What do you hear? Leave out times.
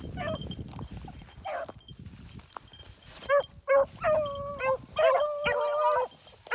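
Beagles baying on a rabbit's trail.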